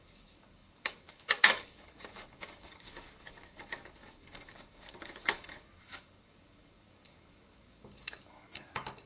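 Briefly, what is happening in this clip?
Plastic casing of a small mini dehumidifier being pried apart and handled: scattered sharp clicks, knocks and short bursts of rattling as the shell halves come apart and the inner parts are moved.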